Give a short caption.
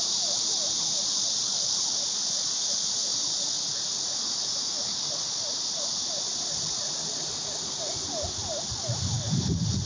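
Summer cicadas droning in a steady high-pitched hiss.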